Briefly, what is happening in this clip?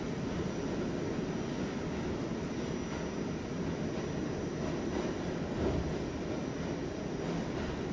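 Steady rumble of an R68A subway car running at speed through a tunnel, heard from inside the car: wheels on rail and running gear.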